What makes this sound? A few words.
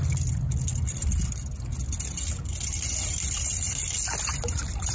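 water splashing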